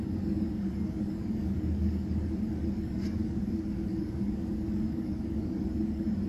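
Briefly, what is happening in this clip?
Cabin noise of a Boeing 777-300ER taxiing.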